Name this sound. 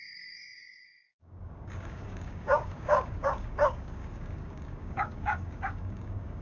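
chime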